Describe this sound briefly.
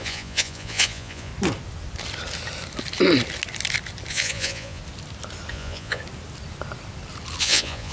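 Close-miked chewing and biting of boiled buffalo offal eaten by hand, with irregular sharp crunches and wet mouth clicks.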